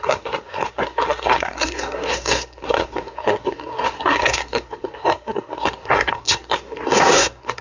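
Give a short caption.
Close-miked eating sounds: chewing and slurping chewy jjolmyeon noodles, a dense run of wet clicks and crunches.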